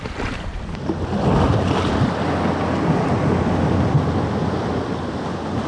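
Sea water washing against a stone seawall, a steady noise that grows a little about a second in, with wind on the microphone.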